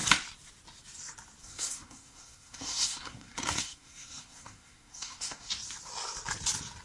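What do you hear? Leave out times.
Stiff laminated cardboard cards being handled and flipped through one by one, giving irregular rustles, slides and flicks.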